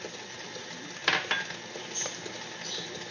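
KitchenAid stand mixer running steadily, beating cookie dough of butter, sugar and eggs, with a couple of short clinks of dishware about a second in.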